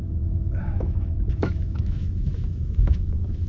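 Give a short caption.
Steady low rumble on the boat, with a few sharp knocks and clicks of handling on board.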